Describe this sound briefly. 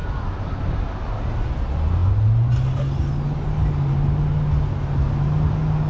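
Car driving on a city street: steady road and tyre noise.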